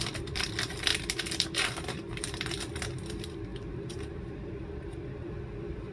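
Upper Deck hockey card pack wrapper crinkling and tearing as it is opened, a dense run of crackles for about three and a half seconds, then only faint handling of the cards.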